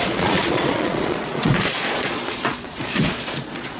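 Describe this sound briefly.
Irregular crinkling of plastic wrap and rustling, scraping and knocking of a large cardboard wardrobe box as it is tilted, turned and wrapped by hand.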